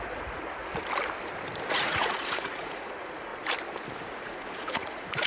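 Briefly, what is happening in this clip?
Stream water running, with about four splashes and sloshes as hands work in the water letting a trout go.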